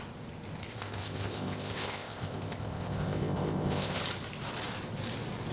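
Bible pages rustling as they are leafed through and turned by hand, a run of crisp paper rustles.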